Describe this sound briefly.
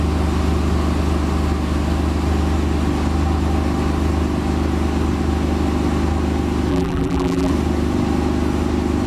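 2013 Honda Accord Coupe's 3.5-litre V6 on its stock exhaust, heard at the tailpipes.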